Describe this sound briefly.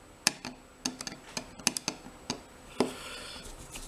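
A Phillips screwdriver that fits the screw loosely is turning a small screw out of a lock cylinder's metal cap. The sound is a run of light, irregular metallic clicks and ticks.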